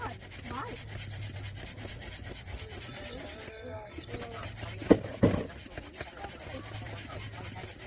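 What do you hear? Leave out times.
Hand-operated air pump being worked up and down, giving a continuous rubbing whoosh of piston strokes.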